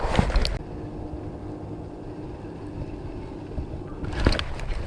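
Knocks and clatter of fishing gear being handled in a plastic kayak: a burst at the start as the landing net is moved, then a quieter stretch with a faint steady hum, then more loud knocks and rattling about four seconds in as the baitcasting rod is picked up.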